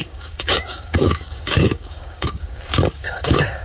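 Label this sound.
digging tool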